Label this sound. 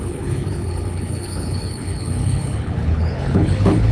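vehicle engine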